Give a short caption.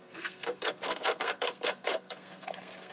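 Battery-powered backpack sprayer (FlowZone Cyclone) running.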